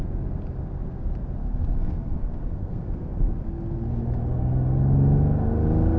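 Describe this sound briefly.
Mercedes-AMG GLE 53's 3.0-litre six-cylinder engine heard from inside the cabin while driving.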